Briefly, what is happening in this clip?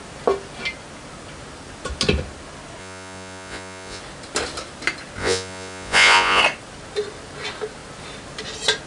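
Scattered clinks and knocks of metal cooking pots and containers being handled.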